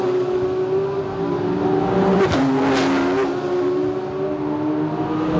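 IMSA race cars running at speed past the spectator, their engines held at high revs. The engine note drops abruptly in pitch about two seconds in and again near the end, with the whoosh of cars going by. The engines make a "meow, meow" sound.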